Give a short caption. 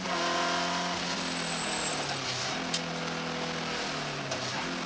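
BMW 318iS rally car's four-cylinder engine driven hard, heard from inside the cabin.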